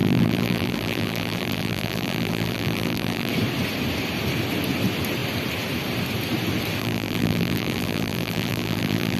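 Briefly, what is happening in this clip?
Steady heavy rain falling on wet pavement and puddles.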